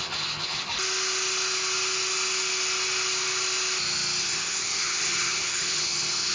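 Brief hand rubbing on the steel saw blade, then from about a second in a handheld electric drill runs with a steady whine and hiss as its abrasive wheel grinds along the blade. The whine drops slightly in pitch about four seconds in.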